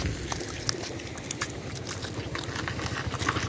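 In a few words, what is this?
engine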